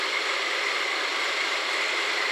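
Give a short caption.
JR West DD51 diesel-hydraulic locomotive standing and idling its twin V12 diesel engines.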